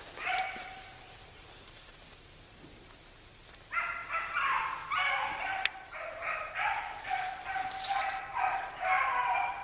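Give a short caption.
A pack of bluetick hounds bays in full cry, several voices overlapping, as they run a swamp rabbit's track.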